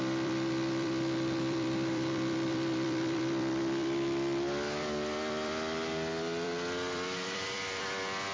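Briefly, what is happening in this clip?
Ducati Panigale V4 SP2's V4 engine through an Akrapovic slip-on exhaust, heard on the move as the rider works the throttle.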